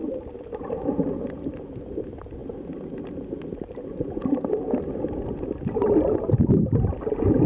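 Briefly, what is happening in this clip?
Muffled underwater gurgling and sloshing of water around a submerged camera.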